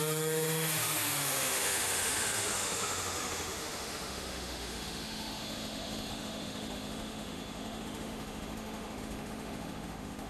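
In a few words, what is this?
brush cutter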